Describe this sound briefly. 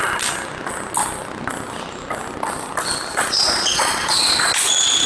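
Table tennis ball clicking back and forth off the paddles and the table in rallies, with short quieter pauses between points.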